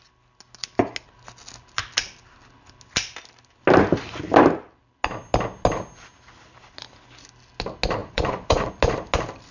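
Tin snips clipping the nickel strip off the end of an A123 26650 LiFePO4 cell, a few sharp snips, with a louder scraping rustle of handling near the middle. Then a hammer gently taps the leftover nickel tabs flat against the cell's end: light metal taps, coming quickly near the end.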